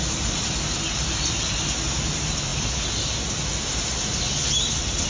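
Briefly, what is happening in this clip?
Steady outdoor background: a low hum and hiss with a constant high-pitched insect trill over it.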